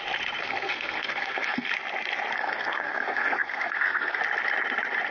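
Underwater coral reef soundscape: a steady hiss filled with dense small clicks and crackles, with a few sharper clicks among them.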